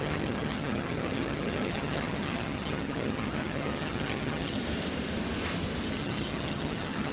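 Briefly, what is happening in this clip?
Freight train of rail tank wagons rolling past close by, a steady loud rumble of wheels on the track.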